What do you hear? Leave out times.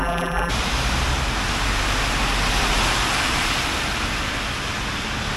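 Road traffic on wet pavement: several cars pass one after another, each a swelling and fading hiss of tyres on a wet road, over a steady background hiss.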